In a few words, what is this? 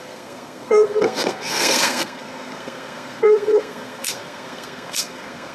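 ringing tone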